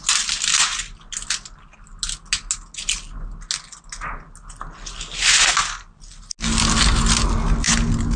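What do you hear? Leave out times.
Dry twigs and branches crackling and snapping in irregular bursts as they are broken off and handled.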